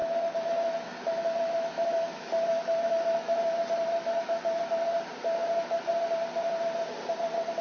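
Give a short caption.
Morse code (CW) from a shortwave amateur radio transceiver on the 17-metre band: one steady tone keyed on and off in dots and dashes over a constant hiss of band noise, part of a two-way CW contact.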